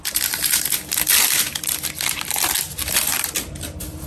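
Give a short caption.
Gold foil wrapper of a Yu-Gi-Oh Maximum Gold: El Dorado booster pack crinkling and tearing as it is ripped open by hand.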